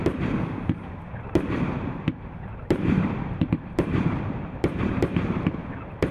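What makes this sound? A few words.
fireworks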